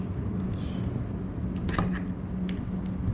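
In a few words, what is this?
handling noise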